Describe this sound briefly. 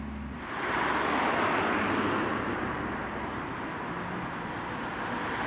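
Performance cars pulling away one after another, among them a Nissan 370Z Nismo and a Mercedes-AMG C63 convertible, engines revving hard up through the gears.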